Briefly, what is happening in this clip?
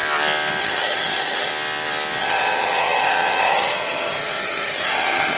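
Electric dog grooming clippers running steadily while clipping a dog's coat, a constant motor buzz that rises and dips a little in loudness as the blade works.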